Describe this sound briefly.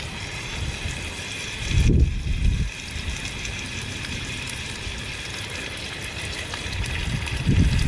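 Wallaby back steak sizzling steadily in hot olive oil in a frying pan on a portable gas stove, with a few short low bumps.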